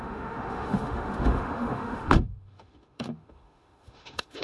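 A car door shuts with a solid thump about two seconds in, cutting off the steady outside noise heard through the open door. A few light clicks follow inside the quiet cabin.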